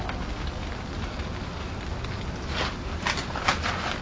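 Blackstone propane griddle hissing steadily as bread and cheese sizzle on its hot top. Near the end come a few short, sharp crinkles as a plastic food pouch is handled.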